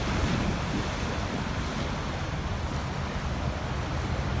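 Wind buffeting the microphone over a steady wash of sea water.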